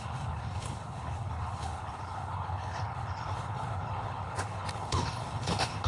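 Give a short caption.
Basketball bouncing on a concrete driveway.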